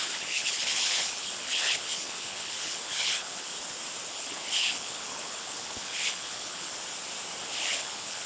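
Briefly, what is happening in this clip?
Thin, steady hiss of a 3000 psi pressure washer's water jet spraying a plastic lawn chair, with brief brighter swells as the spray sweeps the slats. It comes through a failing camcorder microphone that passes only the high end, so no engine is heard.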